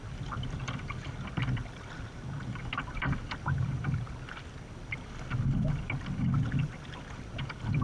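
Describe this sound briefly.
Water lapping and splashing against a kayak's hull as it moves across open water, heard up close at the bow: irregular soft thuds with small splashes and drips.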